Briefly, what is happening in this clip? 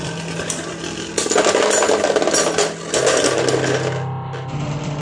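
Beyblade Burst spinning tops whirring and clashing in a plastic stadium: a few separate clicks of contact.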